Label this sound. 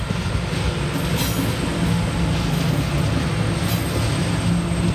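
freight train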